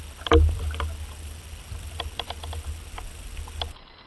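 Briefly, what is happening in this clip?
Water heard from under the surface through a submerged camera.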